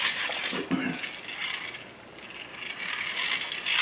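Plastic gear train of a hand-cranked toy dynamo lantern whirring and clicking rapidly as the crank is turned. It eases off about halfway through, then picks up again.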